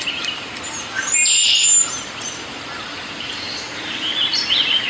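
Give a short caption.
Cedar waxwings calling: short, thin, very high-pitched whistled notes, given in little groups of two to four again and again, with lower chattering bird chirps between them.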